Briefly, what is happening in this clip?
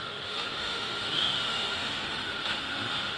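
Cruiser motorcycles and a trike riding slowly past in a column, a steady blend of several engines running.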